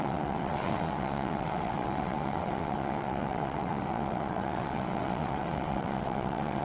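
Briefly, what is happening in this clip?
A steady outdoor rumble with a constant low hum underneath.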